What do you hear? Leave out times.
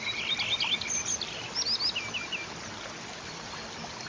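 Waterfall rushing steadily.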